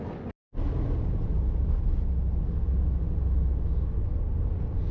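Camper van driving along, heard from inside the cab: a steady low drone of engine and road noise. The sound cuts out briefly about half a second in, then comes back.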